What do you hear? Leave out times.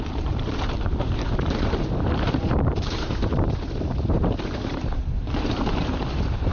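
Wind rushing over the camera microphone and tyres rumbling over a dirt trail as a mountain bike descends fast, with the bike rattling and knocking over bumps and roots.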